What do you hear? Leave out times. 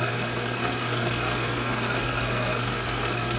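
Steady low hum of a swimming-pool pump motor running without change.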